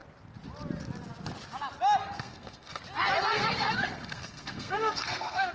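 Several men shouting and calling out together during a street football game, loudest about three seconds in. A sharp thump about one and a half seconds in, with lighter knocks of feet and ball on pavement around it.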